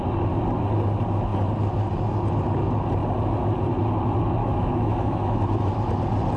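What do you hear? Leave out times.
Steady wind rush buffeting the handlebar camera's microphone as a road bike rides along a highway, with motor traffic going by in the next lanes.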